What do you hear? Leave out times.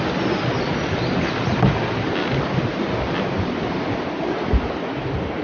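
Steady rushing outdoor background noise under footsteps crossing a wooden-plank suspension bridge.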